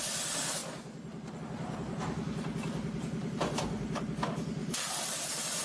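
Fully automatic PET bottle blow moulding machine running through its cycle: a steady mechanical hum with clanks of the moving parts, broken twice, about five seconds apart, by a loud hiss of compressed air lasting about a second.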